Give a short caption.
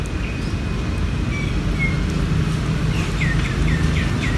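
Steady low outdoor background rumble.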